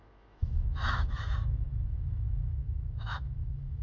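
A woman's short, breathy gasps, two in quick succession about a second in and one more near the end, over a low steady rumble that starts just before them.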